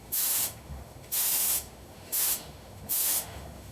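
Aerosol hairspray can sprayed in four short hissing bursts, each about half a second long, roughly one a second.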